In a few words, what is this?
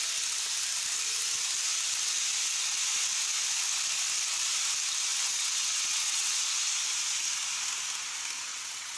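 model train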